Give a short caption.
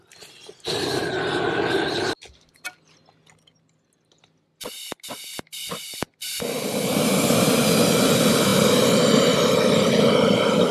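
Long-wand propane roofing torch burning with a steady roar as it heats torch-down roofing membrane into a scupper opening.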